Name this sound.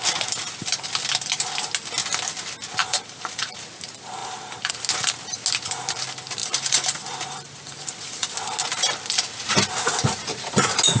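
heat gun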